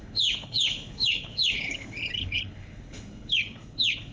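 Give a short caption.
A flock of baby chickens peeping, with many short high calls overlapping.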